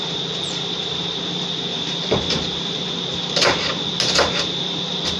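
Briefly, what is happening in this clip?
Kitchen knife cutting green vegetables against a wooden cutting board.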